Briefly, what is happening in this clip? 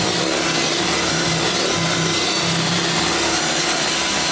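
Electric mixer running steadily, beating cake batter.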